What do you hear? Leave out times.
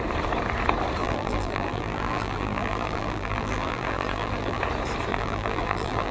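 Steady rush of wind and tyre noise from an e-bike rolling along an asphalt path, picked up by an action camera in an open housing.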